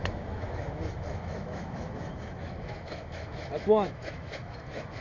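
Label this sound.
scraping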